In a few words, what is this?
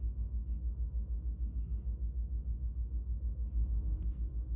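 ship engine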